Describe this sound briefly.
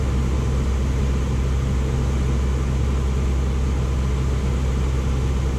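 Cessna's single piston engine and propeller droning steadily, heard from inside the cockpit on final approach.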